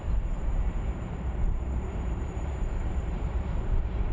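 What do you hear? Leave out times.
Two Colas Rail Class 56 diesel locomotives, with Ruston-Paxman V16 engines, working together at the head of a loaded log train as they approach and pass.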